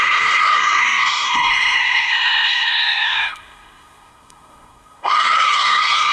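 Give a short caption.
High-pitched screaming.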